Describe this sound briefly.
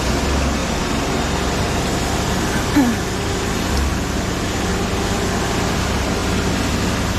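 An engine idling steadily, a low, even rumble.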